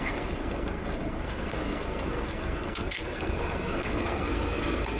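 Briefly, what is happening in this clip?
Small box of collated nail strips being handled and opened by hand: scattered light clicks and metallic rattles.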